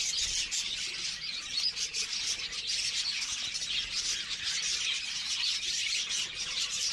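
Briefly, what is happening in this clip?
A large flock of budgerigars chattering and chirping together in a continuous high, dense warble.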